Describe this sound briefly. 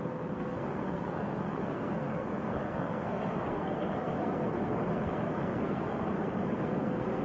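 Paramotor engine and propeller running steadily in flight: a continuous drone with a faint hum, heard through a helmet intercom microphone that cuts off the upper frequencies.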